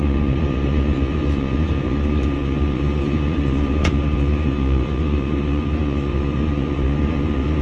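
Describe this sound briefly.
Airliner cabin noise during the climb after takeoff: a steady roar of engines and rushing air, with a few steady whining tones over it.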